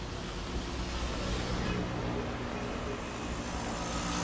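Road traffic: a motor vehicle's engine running close by, its hum standing out more in the second half, over a steady hiss of traffic.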